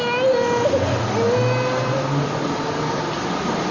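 Steady din of a busy bumper-car arena, with a high voice calling out in long drawn notes at the start and again about one and a half seconds in.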